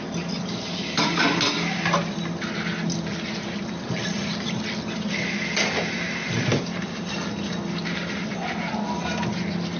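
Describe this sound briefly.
Tap water running steadily into a kitchen sink while plates and dishes are rinsed by hand. Scattered clinks and clatters of dishes knock together.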